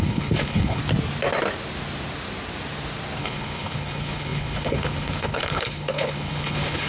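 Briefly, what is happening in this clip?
Scattered light metallic clinks and rattles of steel tools and suspension parts being handled, over a steady low hum.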